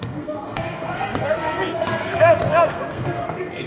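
Basketball dribbled on a hardwood gym floor, sharp bounces about every half second in the first couple of seconds, with voices of spectators and players filling the hall and loudest about halfway through.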